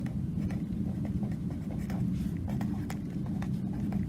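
A pen writing on lined notebook paper, with faint, short scratching strokes as the words are written, over a low steady hum.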